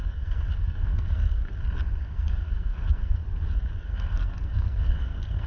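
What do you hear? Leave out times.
Inline skate wheels rolling steadily along a tarmac path.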